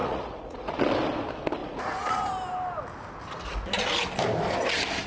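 Skateboard wheels rolling, with several sharp clacks of the board hitting and landing, about half a second, a second and a half and one and a half seconds in, and more rolling and clicks near the end.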